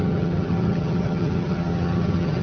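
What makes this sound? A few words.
machine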